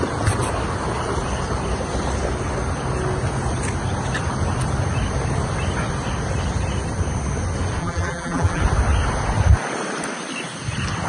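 Rural outdoor ambience of steady, high-pitched insect chirring over a low rumble. A single short thump comes near nine and a half seconds in, the loudest moment, and the rumble drops away briefly after it.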